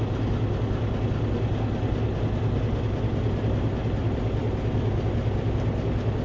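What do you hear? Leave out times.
Cummins ISX15 diesel engine idling.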